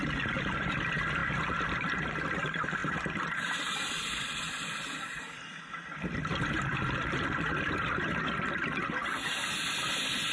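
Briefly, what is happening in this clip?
Scuba diver breathing through a demand regulator.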